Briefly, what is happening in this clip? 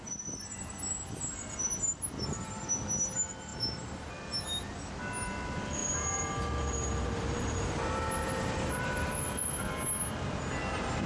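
Busy city street traffic.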